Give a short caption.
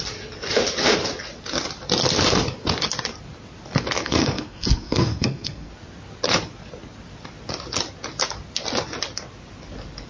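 Clear plastic bags of model kit parts being handled close to the microphone: crinkling in irregular bursts.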